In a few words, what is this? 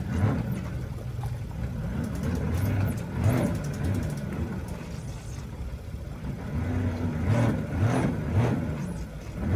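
jet ski engine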